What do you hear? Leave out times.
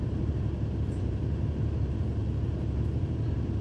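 Cummins ISL9 diesel engine of a 2012 NABI 40-foot transit bus running steadily, heard from inside the cabin.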